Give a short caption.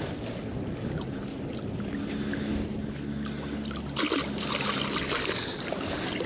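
Wind on the microphone over lapping river water, with water trickling off a wet magnet-fishing rope as it is hauled in hand over hand.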